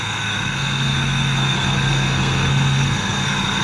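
Pickup truck engine idling steadily: an even low hum with a thin, steady high whine over it.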